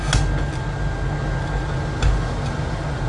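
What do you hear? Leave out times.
Hot-air rework gun blowing with a steady fan hum and a thin whine, as it heats the detector's plastic speaker housing.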